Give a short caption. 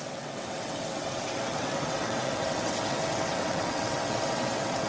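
Milling cutter on a CNC milling machine cutting a metal part under flood coolant: a steady machining noise with a constant whine.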